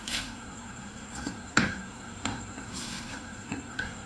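Metal spoon stirring a thick fuller's earth (multani mitti) paste in a small glass bowl: faint scraping and squelching with scattered light clinks of the spoon on the glass, the sharpest about two seconds in.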